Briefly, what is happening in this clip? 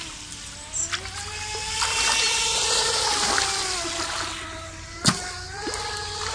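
Motor of an RC speedboat whining out on the lake, its pitch dropping and rising again a few times as the throttle changes, over light splashing of feet wading through shallow water.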